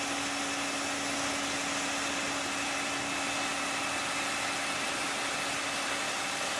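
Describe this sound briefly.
Truck-mounted high-pressure water-jetting paint-removal unit running steadily, its jet and vacuum recovery giving a loud, even hiss over the steady hum of the truck's engine and pump.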